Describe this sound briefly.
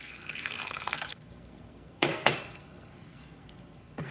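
Black coffee poured from a glass mason jar into a saucepan of hot cocoa.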